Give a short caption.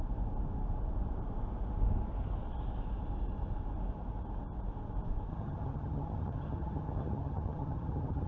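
Steady road and engine noise inside a moving car: a low rumble of tyres and engine at freeway speed.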